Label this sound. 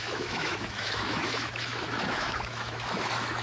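water splashing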